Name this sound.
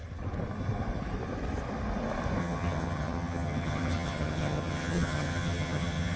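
SUV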